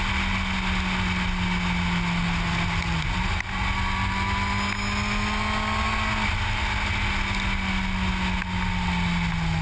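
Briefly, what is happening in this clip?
Yamaha R6 sport bike's inline-four engine running at steady riding revs.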